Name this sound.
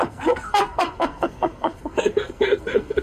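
laughter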